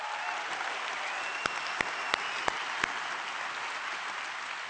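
Audience applauding steadily, with five sharper, louder claps between about a second and a half and three seconds in.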